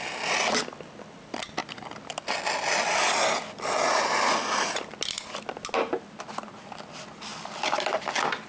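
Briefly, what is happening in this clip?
Paper packaging being torn open and crumpled by hand, with a small cardboard box handled: scattered rustles, crinkles and light taps.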